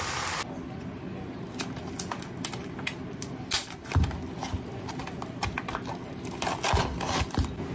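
A pan of chives and pork sizzling, cut off suddenly under a second in. Then a plastic food packet crinkling and clicking as a pack of imitation crab sticks is opened and handled, with two louder dull knocks about four and seven seconds in.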